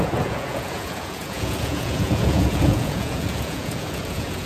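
Heavy rain pouring down steadily, with a low rumble of thunder swelling about one and a half seconds in and fading out by about three seconds.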